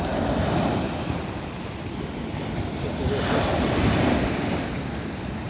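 Sea waves breaking on a pebble beach and washing up the shore, swelling twice, about three seconds apart.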